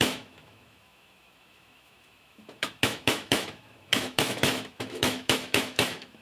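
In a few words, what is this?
hammer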